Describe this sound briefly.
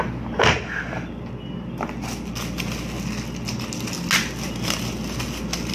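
Things handled on a table while making a hot drink: a few sharp knocks.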